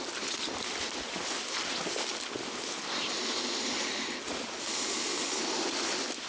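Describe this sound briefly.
Crunching and rustling of footsteps through dry marsh grass, swelling and fading.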